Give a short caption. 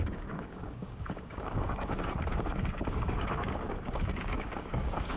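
Mountain bike rolling downhill over loose stones and dry leaves: tyres crunching and the bike rattling, mixed with wind buffeting the microphone.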